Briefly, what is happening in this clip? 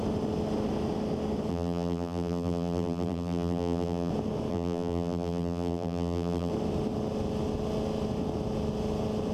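North Wing Maverick 2 ultralight trike's engine and pusher propeller running in flight at a steady throttle, a constant drone that holds one pitch throughout.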